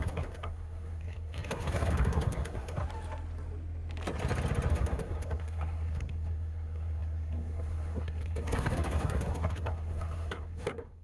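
MTD Yard Machine snowblower's small single-cylinder engine running just after a cold start on prime and choke. A steady low hum rises into four louder, rattling swells and drops away briefly about ten and a half seconds in before picking up again.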